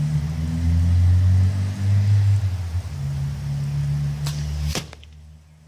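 A carbon arrow striking a tape-wrapped block target with one sharp smack about five seconds in, a faint click half a second before it. A low steady rumble runs underneath until the hit.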